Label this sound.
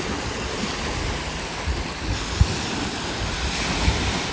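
lake waves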